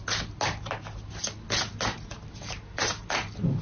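A deck of oracle cards being shuffled by hand: quiet, irregular flicks and slaps of the cards, about three a second.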